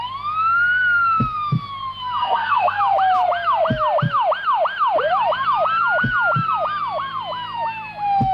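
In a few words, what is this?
siren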